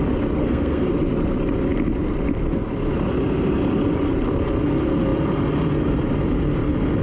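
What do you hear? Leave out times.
Zongshen RX3 motorcycle's single-cylinder engine running steadily under way on a dirt road, under a loud, even rumble of road noise.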